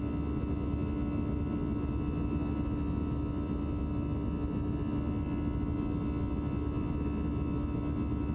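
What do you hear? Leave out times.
Airbus A320's jet engines at takeoff thrust, heard from inside the cabin: a steady roar carrying several droning tones, the buzzsaw noise of the engine fan at full power, running on through the takeoff roll and initial climb.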